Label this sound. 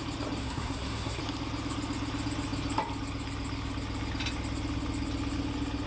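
truck engine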